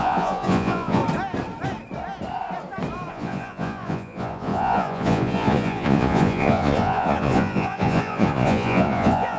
Soundscapes > Urban
Manifestation in Brussels / Nous allons défendre notre classe sociale
13 th of February 2025, Brussels : national manifestation / demonstration for public services and purchasing power 13 février 2025, Bruxelles : manifestation / grève nationale pour les services publics et le pouvoir d'achat Recorded with Microphone = Sanken CMS-50 (MS) decoded in STEREO Recorder = Sound Devices MixPre 3 I REF = 25_02_13_12_57
antifascist, brussels, strike